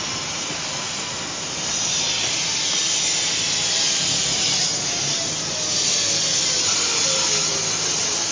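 Sydney Trains S-set double-deck electric train approaching and passing close by. Wheels on the rails with a hiss that grows louder about one and a half seconds in, under a whine that falls steadily in pitch.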